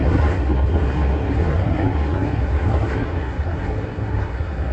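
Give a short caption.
Toei Shinjuku Line subway train running, heard from inside the carriage: a steady low rumble of wheels on track with a faint motor whine.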